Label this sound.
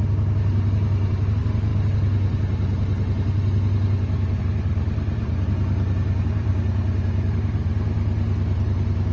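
motorcycle engine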